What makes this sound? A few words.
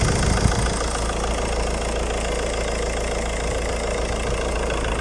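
diesel engine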